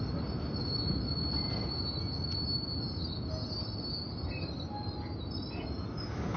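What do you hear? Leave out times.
Freight train of covered hopper wagons rolling past close by: a steady rumble and clatter of wheels on the rails.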